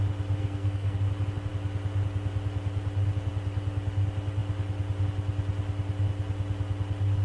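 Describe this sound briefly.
Steady electrical hum and hiss on an air traffic control radio recording with no transmission on the frequency: a strong low hum with several fainter steady tones above it, starting abruptly at the opening.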